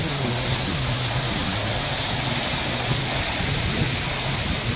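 Sea waves washing and breaking around rocks in a steady rush, with wind rumbling on the microphone.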